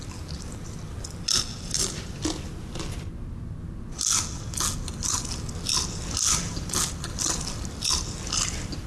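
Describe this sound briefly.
Crunchy Tortrix Twist snack chips being bitten and chewed.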